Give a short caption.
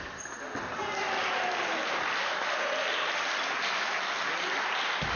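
Table tennis balls clicking off bats and tables in a reverberant sports hall, with players' voices and shouts.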